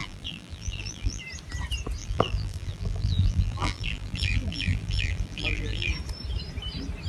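Several small birds chirping and twittering in quick short calls, over a low steady rumble.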